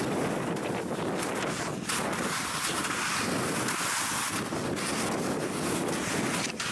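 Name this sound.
wind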